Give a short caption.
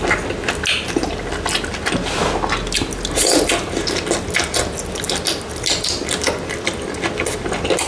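Close-miked eating of raw seafood: wet chewing, lip smacks and sticky clicks, as pieces of raw octopus are dipped in sauce and bitten. The clicks are irregular, with a few louder clusters of smacking.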